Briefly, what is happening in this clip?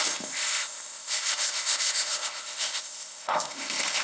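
Bread slices frying in oil in a non-stick frying pan, a metal fork scraping and turning them in a few short bouts.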